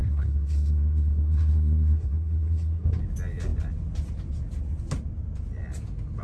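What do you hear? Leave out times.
Double-decker bus running along the road, heard from inside.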